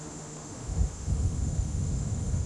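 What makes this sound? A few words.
wind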